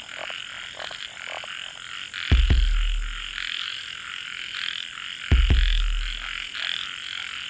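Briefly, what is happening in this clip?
Night chorus of frogs and insects: a steady, dense, high trilling chorus.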